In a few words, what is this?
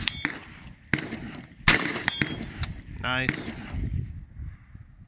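gunshots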